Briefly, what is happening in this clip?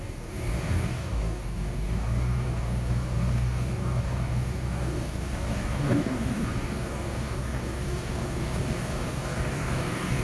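Chris-Craft 305 V8 marine engine firing up and running at a steady idle on a test run, heard close up in the engine compartment.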